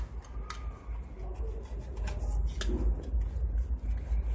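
A bag of cold-fireworks titanium powder being opened by hand: scattered small clicks and crinkles of the packaging, faint.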